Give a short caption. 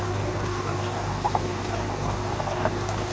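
Aquarium water circulation running: a steady low hum under a constant trickling and bubbling of water.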